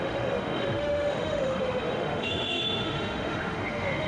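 Steady outdoor background noise with a held low hum. A short high tone sounds about two and a half seconds in.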